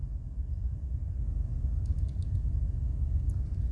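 A steady low rumble, with a few faint light clicks about two seconds in and once more near the end as the corkscrew of a Victorinox Swiss Army knife is folded shut.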